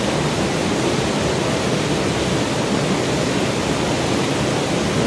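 A shallow, rocky stream running over and between stones: a steady rush of flowing water.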